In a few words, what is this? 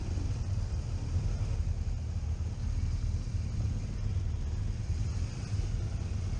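motorcycle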